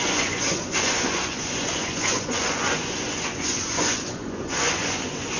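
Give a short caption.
Kitchen handling noise: an irregular run of clatters and hissy, scraping rustles.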